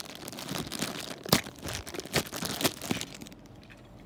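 Plastic wrapper crinkling and rustling as a small plastic toy is pulled out of its bag, with a sharp click about one and a half seconds in. The crinkling dies away near the end.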